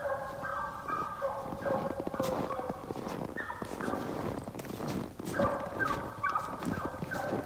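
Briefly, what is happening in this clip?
A pack of hunting hounds baying together as they run a bobcat on its track, many voices overlapping. The chorus swells and drops back several times as the chase moves.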